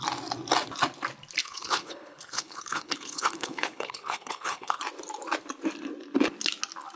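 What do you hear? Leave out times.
Close-up eating sounds: crunching and wet chewing of spicy stir-fried mala xiang guo with lotus root slices, full of small mouth clicks and smacks.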